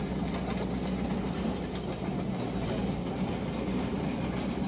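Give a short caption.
Heavy diesel construction machinery running steadily.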